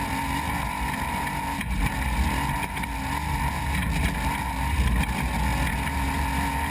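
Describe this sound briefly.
Off-road desert race truck driven hard over a rocky dirt track, heard from an onboard camera.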